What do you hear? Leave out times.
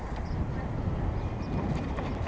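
Wind buffeting the microphone of a camera on a moving bicycle: a steady, loud low rumble, with city traffic underneath and a few faint clicks.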